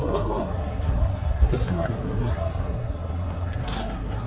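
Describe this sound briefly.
Steady low rumble of wind and road noise from a moving vehicle in street traffic.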